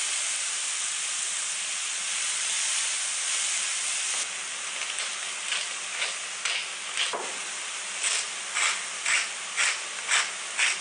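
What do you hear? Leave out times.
Ground chicken sizzling in hot oil in a frying pan as it is stirred with a wooden spatula.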